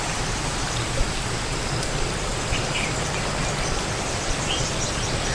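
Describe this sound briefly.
Very light rain falling on foliage and a wet road, with scattered dripping ticks and occasional short high chirps.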